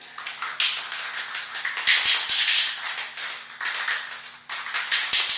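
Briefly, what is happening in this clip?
Aerosol spray paint can being shaken hard, its mixing ball rattling rapidly.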